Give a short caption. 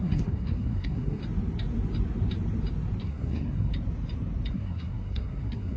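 Road and engine rumble inside a car driving through snow.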